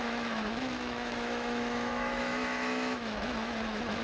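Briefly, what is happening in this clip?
BMW M3 E30 rally car's four-cylinder S14 engine under hard acceleration, its note climbing and dropping back at each quick upshift.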